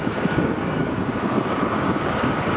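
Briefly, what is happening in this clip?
C-17 Globemaster III's four turbofan engines running steadily with a faint high whine over a deep rumble, the aircraft held on the runway before its takeoff roll.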